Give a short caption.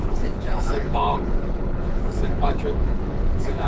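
Minibus engine and road noise heard from inside the cabin as it drives along, a steady low rumble, with people's voices talking over it throughout.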